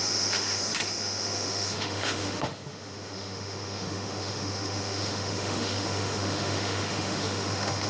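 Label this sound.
ambience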